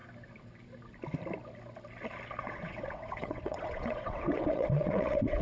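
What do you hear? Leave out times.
Muffled underwater sound of a boxer dog diving into a pool and paddling down to the bottom.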